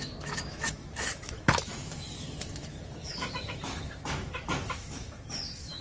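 A blade scraping scales off a climbing perch in short rasping strokes, with a sharp knock about one and a half seconds in. Birds chirp in short falling calls several times in the background.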